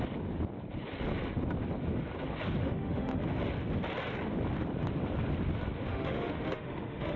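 Wind buffeting the microphone of a camera carried by a skier going downhill, a loud, uneven rushing, mixed with the hiss of skis sliding over packed snow.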